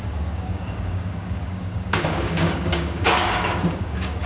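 A wire-mesh skimmer scooping boiled corn cobs out of a large metal pot, with two short splashing, scraping bursts, one a little after two seconds and one after three seconds. A steady low hum runs under it.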